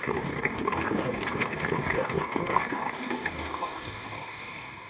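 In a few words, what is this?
scuba bubbles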